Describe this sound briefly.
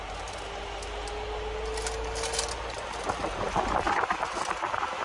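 Inside a moving taxi: a low road and engine rumble with a faint whine slowly rising in pitch as the car picks up speed.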